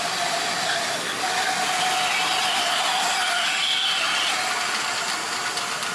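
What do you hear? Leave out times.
Model railway locomotive's small electric motor whining, its wheels and the wagons it hauls running on the track.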